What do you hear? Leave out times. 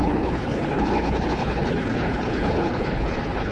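Go-kart engine running hard under the driver as the kart laps the track, its pitch shifting up and down with speed through the corners.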